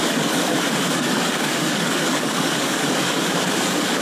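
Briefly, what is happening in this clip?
Water rushing steadily through and out of a concrete culvert pipe.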